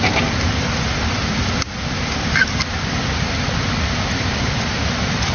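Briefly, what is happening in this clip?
Scattered sharp knocks and scrapes of a machete and hand saw working green bamboo, over a loud steady low rumble.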